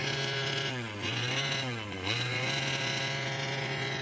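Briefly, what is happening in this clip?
Small two-stroke engine of a 1/5-scale gas RC car running while parked.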